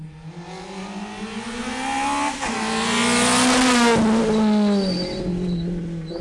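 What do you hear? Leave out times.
Rally car coming down the stage at speed and passing close by, its engine loud and revving hard.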